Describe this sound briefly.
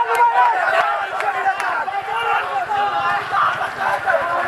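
A large crowd of marching protesters shouting slogans, many voices together.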